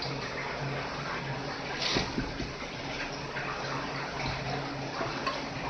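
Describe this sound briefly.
Steady rush of water running from a tap, with a few sharp knocks and clicks from handling the fish and tools on the cutting board.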